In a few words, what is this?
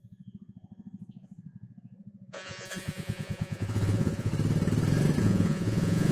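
motorcycle engine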